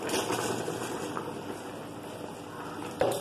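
Parboiled rice being scooped by hand from an aluminium bowl into a large aluminium pot of bubbling biryani gravy, over a steady simmer, with one sharp clink of the bowl against the pot a little over two and a half seconds in.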